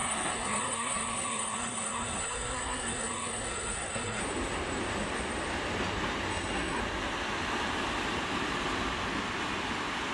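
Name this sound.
freight train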